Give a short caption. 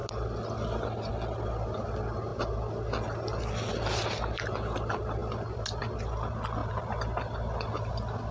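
Chewing of pizza picked up close by a lapel microphone: soft wet mouth clicks and smacks scattered throughout, over a steady low hum.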